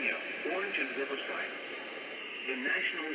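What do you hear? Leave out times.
Radio receiving an Emergency Alert System activation.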